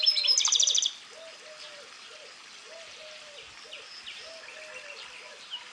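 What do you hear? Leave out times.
Goldfinch × canary hybrid (mule) singing.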